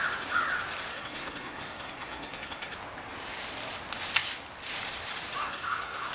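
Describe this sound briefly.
Crow cawing.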